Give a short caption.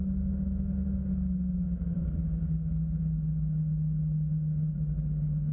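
Inboard engine of a 2011 Centurion Enzo SV230 wakeboard boat, heard from the cockpit.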